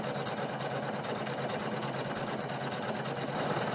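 Janome Memory Craft 500E computerized embroidery machine running steadily, its needle stitching at speed in a fast, even rhythm as it sews out a design.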